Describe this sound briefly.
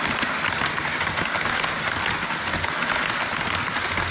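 HO-scale model trains running on Kato Unitrack: a steady rolling rattle of small wheels over the rails and rail joints, with a dense run of clicks.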